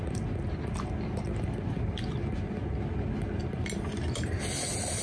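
A person chewing and eating spicy Korean instant ramen noodles with chopsticks, soft mouth sounds with faint light clicks, and a short hiss near the end.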